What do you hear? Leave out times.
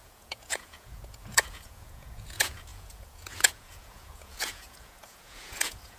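Knife blade carving a block of pale wood.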